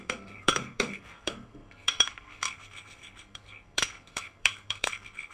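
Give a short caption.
A spoon stirring a thick paste in a small bowl, clinking and scraping against the bowl's sides in quick, irregular taps, with a couple of brief pauses.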